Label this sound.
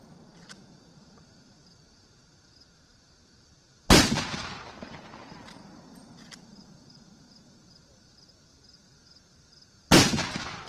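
rifle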